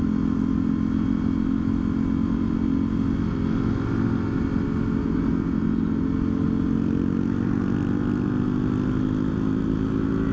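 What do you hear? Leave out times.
Motorcycle engine running steadily at cruising speed, with low wind rumble on the bike-mounted microphone.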